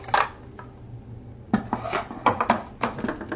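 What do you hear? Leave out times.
Clear plastic organiser cases and small items knocking and rattling as they are set into a drawer: several short clusters of light clacks.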